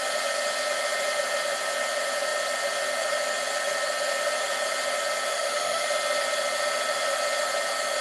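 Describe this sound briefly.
Handheld embossing heat tool blowing steadily, an even rush of air with a faint motor whine.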